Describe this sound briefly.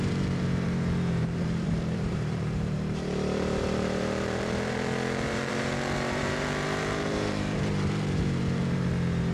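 Suzuki SV650's 645 cc 90-degree V-twin engine running through a Scorpion Serket Taper slip-on exhaust.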